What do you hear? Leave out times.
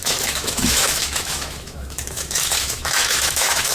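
Plastic wrappers of trading card packs crinkling in repeated bursts as the packs are handled and pulled out of their boxes, with a few light knocks.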